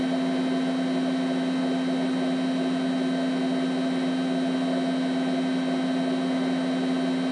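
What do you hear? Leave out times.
Hotpoint 1000 De Luxe WM23W Aquarius Ultima washing machine on its final spin at 1000 rpm: the motor and drum run at a steady speed, giving an even whine with a low hum beneath it that holds the same pitch throughout.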